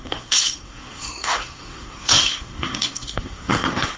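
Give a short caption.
Sneaker soles crushing small figurines on a hard floor: a string of sharp crunches and cracks as the pieces break and scrape.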